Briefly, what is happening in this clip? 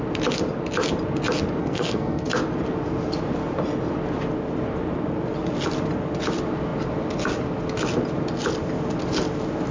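Chef's knife chopping a leek on a plastic chopping board.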